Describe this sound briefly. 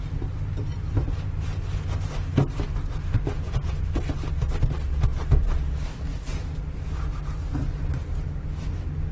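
Paper towel rubbing and patting a whole raw sea bream dry on a plate, with scattered small clicks and knocks of handling over a steady low hum.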